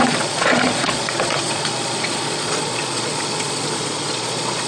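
Water in a stainless steel pot on an alcohol stove heating to the edge of a boil, giving a faint steady hiss with light ticking and pattering from small bubbles. A few light clicks come in the first second and a half.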